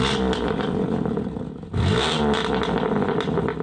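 BMW M2's twin-turbo straight-six, breathing through a full aftermarket exhaust system, revved in throttle blips: the pitch climbs at the start and again about two seconds in, with a third rev beginning at the end.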